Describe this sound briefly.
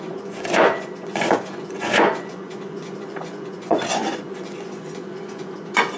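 Kitchen knife cutting ginger on a cutting board: about a dozen sharp knocks at irregular intervals, over a steady low hum.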